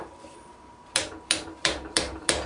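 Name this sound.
hammer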